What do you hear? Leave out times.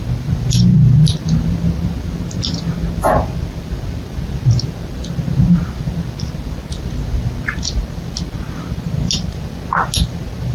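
A fine blade scoring thin cuts into a hard bar of soap, making faint, crisp clicks that come irregularly, a few at a time.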